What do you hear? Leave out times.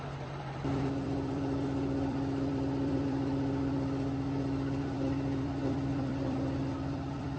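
Fiber-opening machine with its conveyor feed running with a steady low hum.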